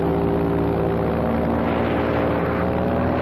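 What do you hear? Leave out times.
Paramotor engine and propeller running steadily in flight.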